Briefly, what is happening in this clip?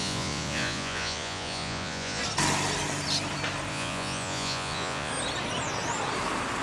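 City street traffic with trams and cars passing, a steady hum of motors and road noise.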